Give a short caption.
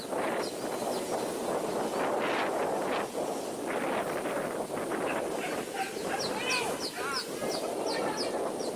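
A pack of hunting dogs barking and yelping together in a continuous din, baying at a wild boar that is holding out in the thicket.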